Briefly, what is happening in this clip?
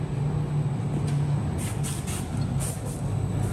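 Corrugated-carton rotary die-cutting machine running steadily, a constant low hum under a rush of mechanical noise.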